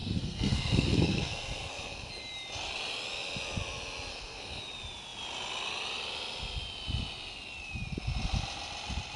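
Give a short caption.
Electric motors of a 1/14-scale RC Komatsu WA470-6 wheel loader whining, the pitch rising and falling as it drives and works its bucket.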